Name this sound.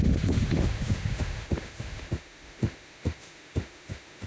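footsteps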